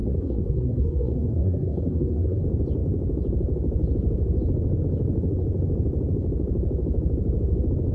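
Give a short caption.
Airship's engines and propellers droning steadily overhead, a dense low rumble.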